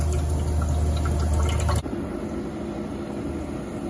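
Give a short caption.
Water from a stainless steel drinking fountain running and splashing into a plastic coffee-maker water reservoir as it fills, over a steady low hum.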